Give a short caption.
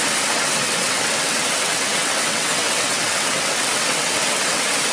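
Waterfall rushing steadily: a thin fall of water pouring over a rock overhang and splashing onto the rocks and pool below, an even, unbroken rush.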